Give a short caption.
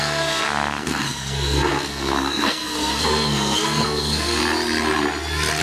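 Align T-Rex 600E electric RC helicopter flying aerobatics: its motor whine and rotor blade chop keep rising and falling in pitch as it swoops, flips and passes by.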